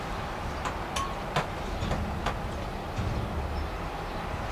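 A few light clicks and taps from a plastic oil bottle being handled as fresh oil is poured into a 139QMB scooter engine's crankcase. Under them is a steady low background noise.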